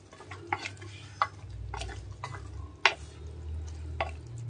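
Wooden ladle stirring okra pieces in a clay pot, with several sharp knocks of the ladle against the pot spread through.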